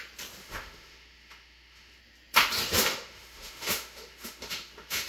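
A cardboard box being cut open with a box opener: a few light scrapes, then a loud burst of tearing and scraping about two and a half seconds in, followed by shorter rips.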